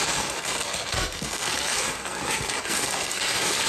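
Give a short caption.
Plastic packaging rustling and crinkling as a bag in a clear plastic dust wrap is pulled out of a white poly mailer and handled.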